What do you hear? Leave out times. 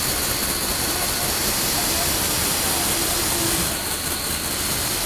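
Lego Technic electric motors whirring steadily through plastic gears as they turn and tilt the platform.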